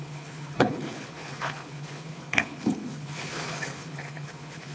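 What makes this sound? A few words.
room tone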